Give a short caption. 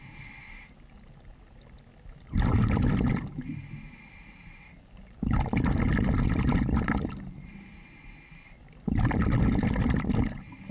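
A diver breathing underwater through a regulator.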